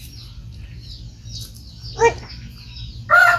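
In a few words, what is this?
rooster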